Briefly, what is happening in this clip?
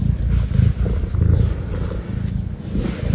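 Mother cat purring steadily while being petted.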